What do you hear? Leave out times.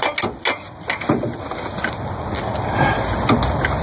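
Irregular metallic clicks, clinks and knocks of hand tools working a spark plug loose in an engine bay.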